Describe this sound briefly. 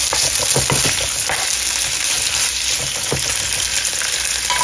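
Chopped bell pepper and onion sizzling as they fry in hot oil and garlic in a ceramic nonstick pan.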